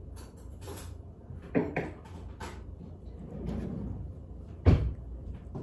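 A few sharp knocks and clatters, the loudest a single thump about four and a half seconds in, with a softer muffled low sound shortly before it.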